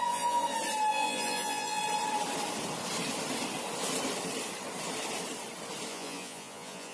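A train passing at speed, the locomotive's horn sounding at the start, dropping a little in pitch about a second in and cutting off after about two and a half seconds. Then the coaches rush by, their noise fading away near the end.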